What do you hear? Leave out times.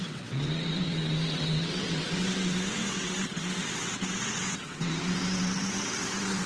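A six-cylinder tractor-pulling engine running hard at high revs, its note wavering up and down.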